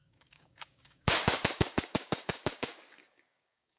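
Shot-timer start beep, then a rapid string of ten shots from a Glock 44 .22 LR pistol, about six a second, with a short echo trailing off after the last one.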